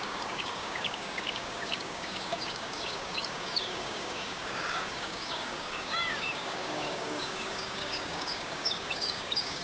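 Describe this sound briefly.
Bumblebees and honeybees buzzing as they fly among flowers, the hum swelling and fading as each one passes close.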